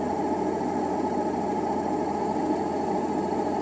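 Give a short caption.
Kubota crawler combine harvester running steadily, its diesel engine and machinery working while the unloading auger discharges grain, with a steady whine over the engine's drone.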